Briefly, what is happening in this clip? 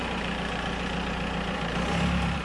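BMW car engine idling steadily, its low note shifting a few times.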